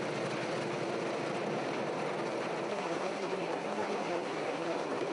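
CLAAS combine harvester running while it cuts standing wheat: a loud, steady machine noise with a faint steady hum under it.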